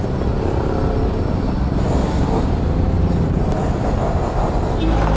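Motor scooter running in town traffic, heard through a helmet-mounted microphone: a steady engine and road rumble. About five seconds in it gets louder, with a steady low engine note coming in.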